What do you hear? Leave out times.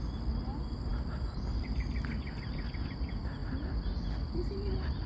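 Insects droning steadily in a high, even two-tone chorus over a low rumble.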